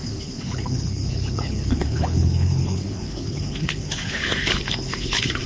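Lake water sloshing and splashing around a person wading in, with a brief burst of splashing about four seconds in.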